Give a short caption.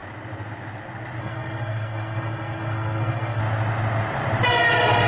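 An Indian Railways WDP-4 class diesel locomotive approaching at speed, its engine hum and rumble growing steadily louder.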